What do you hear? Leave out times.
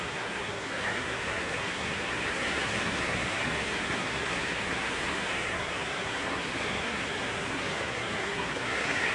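Steady rushing wash of surf breaking along the beach, heard from high above so that the waves blend into one even noise.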